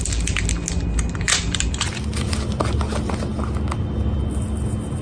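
Gloved hands working the screw lid off a plastic jar of powdered cleaner: the glove crinkles against the jar, with scattered small clicks and one sharp click about one and a half seconds in, then a faint rustle.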